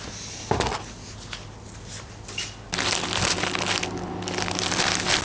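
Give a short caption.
Kitchen handling noises: plastic crinkling and tearing, with many sharp clicks and light knocks.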